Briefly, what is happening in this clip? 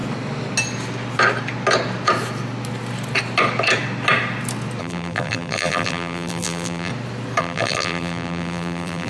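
Irregular metallic clicks and clinks of a wrench working the nut on a bushing press tool's threaded rod, drawing a new press-fit subframe bushing into the subframe. A steady low hum runs underneath.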